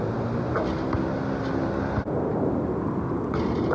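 A basketball bouncing on an asphalt court: a few short thuds, two about a second in and two more near the end, over a steady background rumble.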